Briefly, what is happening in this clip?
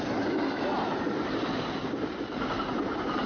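New Jersey Transit diesel-hauled commuter train of bilevel coaches passing close by at speed.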